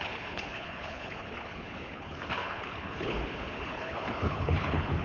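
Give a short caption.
Ice hockey play: a steady hiss of skates on the ice, several sharp clacks of stick and puck, and players' shouts.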